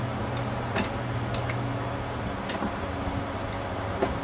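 Scattered light metallic clicks and taps of parts being handled inside an automatic transmission case, about half a dozen spread irregularly, over a steady low hum.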